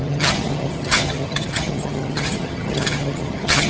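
Rifle drill by a drill team: about half a dozen sharp, short clacks of hands and rifles at irregular spacing, over a low steady rumble of the arena.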